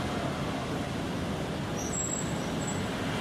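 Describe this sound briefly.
Steady city street traffic, car engines and tyres, with an Iyotetsu 50-series tram running along the street track among the cars.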